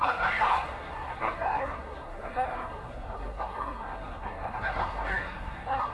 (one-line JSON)
{"title": "Zhongxiao W. Rd., Taipei City - Road corner", "date": "2014-04-27 16:08:00", "description": "Protest actions are expected to be paralyzed major traffic roads, Opposition to nuclear power, Protest\nSony PCM D50+ Soundman OKM II", "latitude": "25.05", "longitude": "121.52", "altitude": "14", "timezone": "Asia/Taipei"}